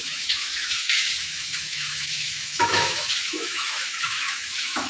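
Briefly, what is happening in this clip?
Tap water running and splashing into basins on a tiled floor, with occasional knocks of metal bowls being handled.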